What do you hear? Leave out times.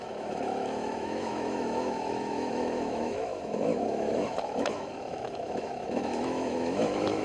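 Dirt bike engine revving up and down as the bike is ridden along a wooded trail, heard from the rider's helmet camera.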